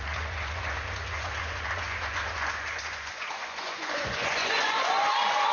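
Audience applauding steadily at the end of a pole dance performance, with voices calling out over the clapping near the end. A low hum underneath cuts off about three seconds in.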